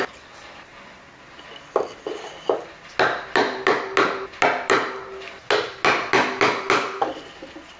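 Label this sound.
chisel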